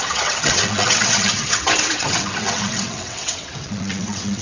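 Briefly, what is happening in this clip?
Laundry being scrubbed by hand in a basin of water.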